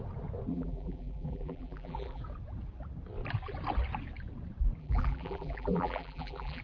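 Wind and water noise around a small kayak, with intermittent whirring and scraping as a fishing reel is cranked to bring in a hooked trout. At the very end comes a loud splash as the trout thrashes at the surface.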